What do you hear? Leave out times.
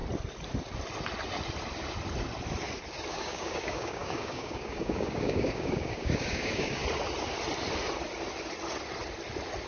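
Small sea waves lapping and splashing among the boulders of a rock breakwater, with wind buffeting the microphone.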